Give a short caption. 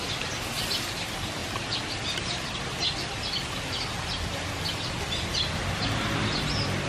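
Small birds chirping repeatedly over a steady hiss of outdoor noise.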